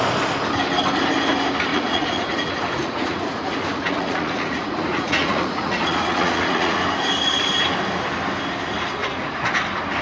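Trams running along street track: a steady rail rumble with two brief high wheel squeals, and a run of sharp wheel clicks on the track near the end.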